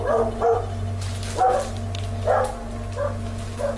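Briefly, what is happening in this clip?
A dog whining and yipping in short, repeated high calls, over a steady low hum.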